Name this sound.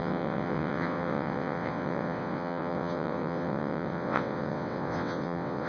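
ambient noise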